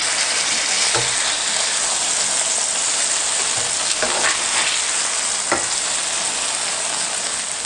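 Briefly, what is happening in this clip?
Beef burger patties searing over medium-high heat in a stainless steel skillet: a steady sizzling hiss of hot fat with scattered pops and spatters.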